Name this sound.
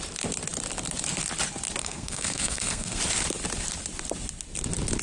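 cooking fire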